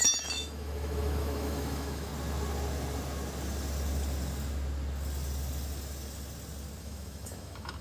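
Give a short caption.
Sharp metal taps and clinks of a hammer driving a screwdriver against the staked axle nut of a Suzuki Multicab's front hub, knocking out the crimped collar so the nut can turn.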